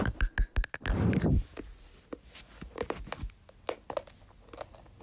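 Hard Polo mint bitten and crunched between the teeth: after a short burst of noise at the start, a quick run of sharp cracks about half a second in, then scattered softer crunches.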